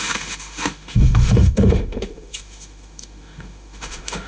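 A cardboard parcel being handled: a brief rustle, a loud low bump about a second in, then faint scratches and light clicks as the packaging is turned over and picked at.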